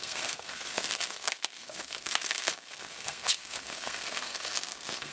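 Bubble wrap crinkling and rustling as hands pull it off a small cardboard box, with scattered sharp crackles and clicks.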